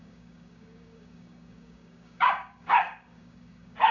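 Black Mouth Cur puppy barking three times: two short barks close together, then a third about a second later.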